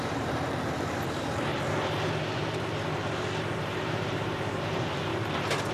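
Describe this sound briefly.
John Deere 5405 turbo-diesel tractor engine running steadily at high power, loaded by a heavy plough.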